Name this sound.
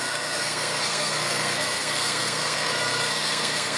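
engine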